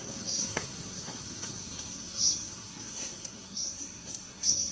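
Short high-pitched chirps from a small animal, one every second or two, over a steady low rumble.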